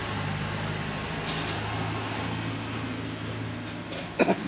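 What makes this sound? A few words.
hum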